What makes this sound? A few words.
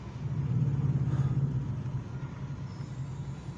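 engine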